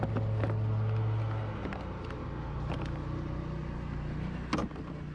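Hands handling a compression tester kit: a few sharp clicks and rustles from its plastic case, hose fittings and bagged instruction sheet. Under them a steady low mechanical hum runs, and it drops in level and shifts pitch about one and a half seconds in.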